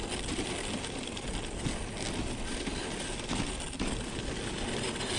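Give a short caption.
Dog sled running over an icy, hard-packed snow trail: a steady scraping hiss from the runners, with a few sharp knocks and rattles as the sled bumps.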